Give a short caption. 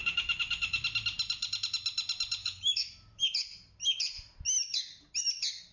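Long-tailed shrike singing.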